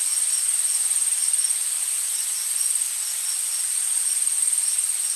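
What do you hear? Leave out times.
Insects chirping: a steady high-pitched drone with rapid pulsed trills throughout.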